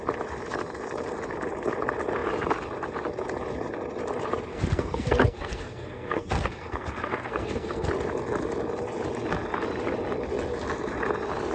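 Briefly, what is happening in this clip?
Steady, wavering propeller hum of a small follow-camera drone over rushing air noise.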